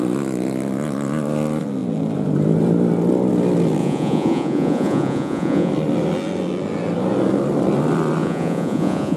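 Underbone (bebek) motorcycle engines racing on a dirt track, revving up and down as riders work the throttle and shift gears over the jumps, the pitch rising and falling every second or two.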